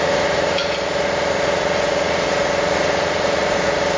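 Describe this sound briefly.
Steady machine hum, most likely an air compressor running, while compressed air from the hose fills a narrow tyre on a steel wheel to seat its beads.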